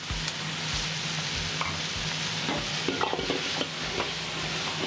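Lobster pieces sizzling in hot oil in a wok while a metal ladle stirs them, clanking and scraping against the pan several times, most often in the middle. A steady low hum runs under the sizzle.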